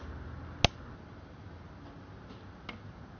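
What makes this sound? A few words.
clicks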